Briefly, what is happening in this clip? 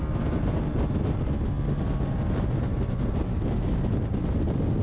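Stock Ducati sportbike at track speed.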